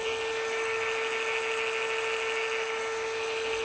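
Small 12 V DC computer-style cooling fan running steadily: a constant motor whine over the hiss of its airflow.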